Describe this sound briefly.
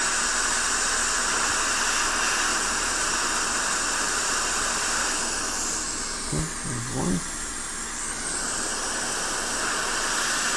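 Hot air rework station blowing a steady hiss while two corroded surface-mount capacitors are desoldered from the circuit board.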